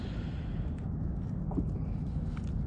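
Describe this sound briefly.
Steady low background rumble with a few faint light clicks while hands work bait onto a fishing hook.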